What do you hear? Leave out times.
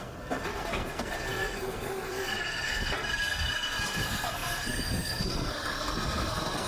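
Lathe boring out a cast pump housing: the spinning cutter bar cuts the metal with several steady, high-pitched squealing tones over a grinding noise.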